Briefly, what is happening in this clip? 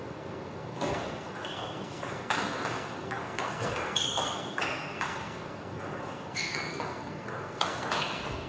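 Table tennis rally.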